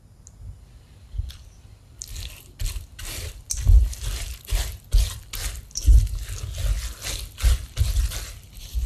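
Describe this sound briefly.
A wooden spatula stirs a sticky, wet mix of natto and raw koji in a stainless steel bowl, making irregular wet, squelching strokes. After a quieter start with a few faint clicks.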